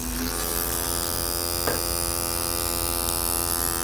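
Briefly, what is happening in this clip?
Electric microneedling pen's motor running with a faint, steady buzz.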